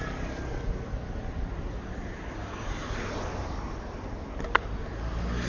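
City street noise with cars passing, swelling around the middle and again near the end, and a single sharp click about four and a half seconds in.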